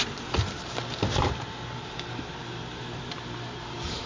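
Handling noise from a hand-held camera moving around under a car: a brief rustle, then a few dull knocks and bumps about a second in, the loudest of them near the middle. A faint steady low hum sits behind it.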